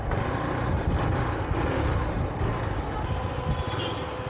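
KTM Duke 390 single-cylinder engine running at low revs as the motorcycle slows to walking pace through traffic, heard from the rider's position.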